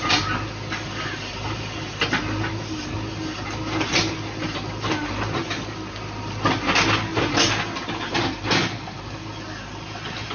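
JCB 3DX backhoe loader's diesel engine running steadily while its backhoe digs, a low hum with a hiss over it. About six sharp knocks come at irregular intervals, the loudest about seven and a half seconds in.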